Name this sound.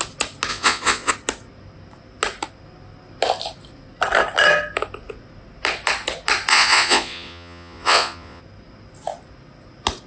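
plastic container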